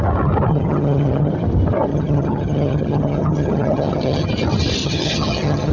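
Wind buffeting the microphone over the rumble of a vehicle moving along the road, with a brief rise in hiss about four seconds in.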